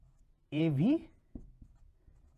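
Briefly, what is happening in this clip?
Marker pen writing on a white board: faint short strokes and taps as letters are written.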